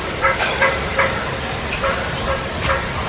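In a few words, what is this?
dog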